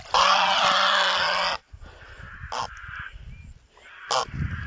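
Grey heron giving one loud, harsh squawk about a second and a half long, followed by quieter, shorter sounds.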